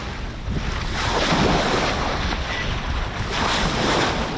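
Sea water rushing and splashing along a sailboat's bow as it moves through the waves, swelling in surges, with a steady low wind rumble on the microphone.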